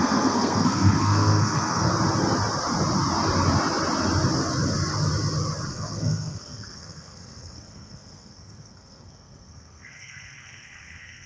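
An engine runs with a low, uneven hum under a steady high-pitched buzz. Both fade away over the second half, leaving a faint, quieter background.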